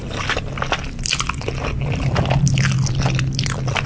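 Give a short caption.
Close-miked ASMR eating sounds of a person slurping and chewing saucy black bean noodles: wet slurps and sticky chewing with many small irregular mouth clicks, over a faint steady low hum.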